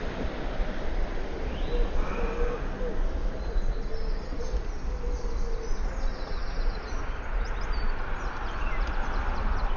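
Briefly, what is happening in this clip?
Small birds chirping and singing in quick repeated phrases over a steady outdoor background hiss.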